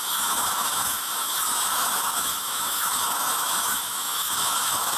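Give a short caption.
Compressed-air blow gun blasting out a freshly tapped head-bolt hole in an aluminum LS engine block, clearing the cutting chips. A few light clicks come first.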